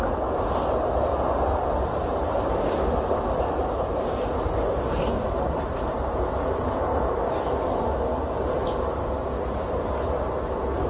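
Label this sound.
trill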